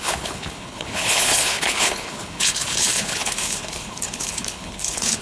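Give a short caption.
A cardboard toy box with a clear plastic window being handled and turned over by gloved hands: faint, irregular rustling and crinkling with a few light taps and knocks.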